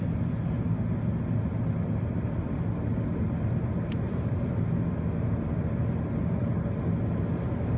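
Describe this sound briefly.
Steady drone of an Airbus A380's Rolls-Royce Trent 900 engines and airflow heard inside the cabin over the wing, in flight after takeoff, with a low hum under a broad rush.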